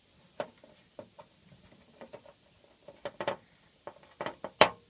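Irregular small clicks and taps of fingers handling a small plastic sling vial and pulling at its cotton-wool plug, the sharpest click near the end.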